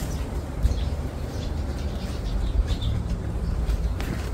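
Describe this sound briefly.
Steady low hum of honeybees around an open hive.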